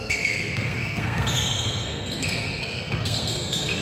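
Basketball game on an indoor court: a ball bouncing, many short high sneaker squeaks, and voices in the background.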